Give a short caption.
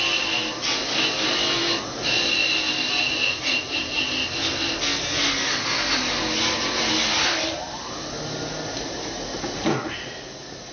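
Powered soft wire wheel running while the corroded aluminium body of an outboard carburetor is held against it to scrub off corrosion.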